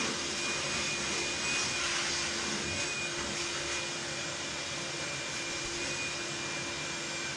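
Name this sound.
vacuum cleaner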